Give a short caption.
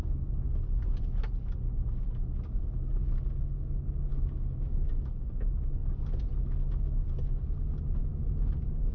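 A car driving, its engine running under a steady low rumble of road noise.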